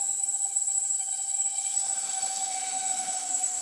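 Electric ducted fans of a foam RC Lockheed C-141B Starlifter model running at full throttle on its takeoff roll across grass: a steady high-pitched whine over a lower steady hum.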